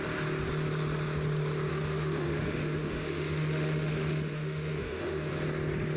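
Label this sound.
motorboat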